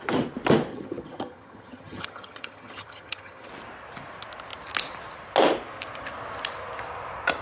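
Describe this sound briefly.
A few scattered knocks and clicks.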